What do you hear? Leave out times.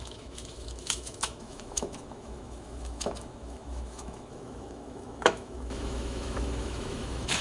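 A metal can of cockles being handled and opened, with clicks and scraping metal.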